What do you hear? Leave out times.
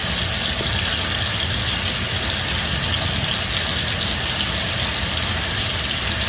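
Bathroom tap running steadily into a sink.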